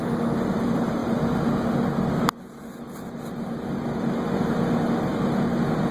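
Steady background hiss with a low hum, slowly swelling, and one sharp click about two seconds in, after which it drops and builds up again.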